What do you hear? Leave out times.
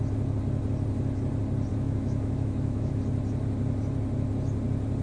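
XCMG XCA160 all-terrain crane's diesel engine idling steadily, a low even hum heard from inside the operator's cab.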